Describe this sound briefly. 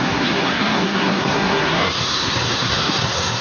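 Electric angle grinder cutting and grinding a motorcycle valve's steel stem tip.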